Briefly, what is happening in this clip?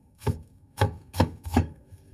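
Chinese cleaver cutting daikon radish on a wooden cutting board. A few separate cuts come first.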